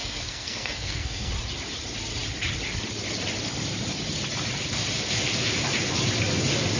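Steady splashing of running water, with a low rumble underneath; it cuts off suddenly near the end.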